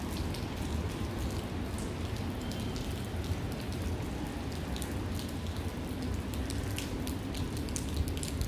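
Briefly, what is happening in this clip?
Steady rain falling, with many sharp scattered drop impacts over a constant low rumble.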